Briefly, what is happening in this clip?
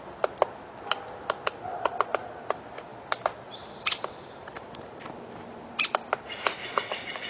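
A woodpecker, which the uploader takes for a downy woodpecker, pecking at tree bark in irregular sharp taps.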